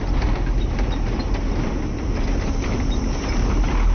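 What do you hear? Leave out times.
1996 Ashok Leyland 1611 Comet Super truck's diesel engine running under way, heard from inside the cab, with a deep steady drone that swells a few times.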